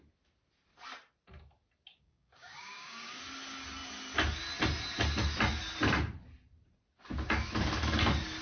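Cordless drill-driver driving screws into a wooden frame: a few small handling clicks, then the motor whines up about two and a half seconds in and gets louder with sharp knocks as the screw bites, stops, and runs again for the last couple of seconds.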